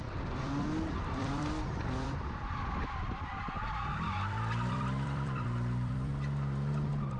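1JZ-swapped Nissan 350Z drift car sliding: the straight-six revs in a few short rising blips, then climbs and holds high revs about four seconds in, over steady tire squeal.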